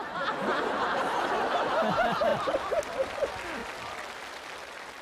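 Studio audience applauding, with some laughter mixed in around the middle; the applause starts at once and dies away gradually over the last couple of seconds.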